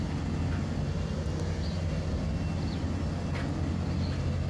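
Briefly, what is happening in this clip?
Steady low engine drone.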